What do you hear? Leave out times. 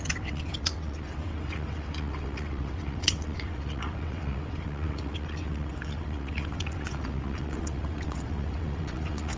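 Shih Tzu biting and chewing a hard biscuit dog treat.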